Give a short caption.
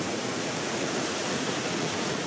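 Waterfall running: water pouring over rock ledges into a plunge pool, a steady rushing hiss with no change.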